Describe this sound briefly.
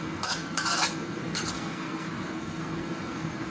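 A metal spatula scrapes and clinks against a wok while chicken pieces in thick sauce are stirred.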